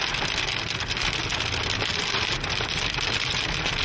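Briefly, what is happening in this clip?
Hail and heavy rain striking a vehicle's roof and glass: a dense, continuous clatter of impacts over a steady low rumble.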